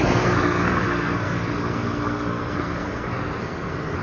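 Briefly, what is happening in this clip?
Road traffic crossing a bridge.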